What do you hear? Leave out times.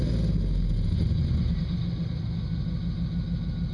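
1999 Pontiac Trans Am's LS1 V8 through a Magnaflow exhaust.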